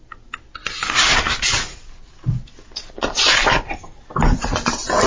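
Paper rustling as the pages of a large picture book are handled and turned, in three short bursts, with a soft low thud near the end.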